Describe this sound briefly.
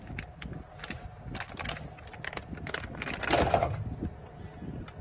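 Plastic bag of chicken wings crinkling as it is emptied, with wings dropping and knocking into a stainless steel bowl.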